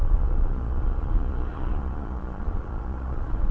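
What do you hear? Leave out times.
Cabin noise of an Audi A6 3.0 TDI diesel on the move: a steady low rumble of engine and tyres.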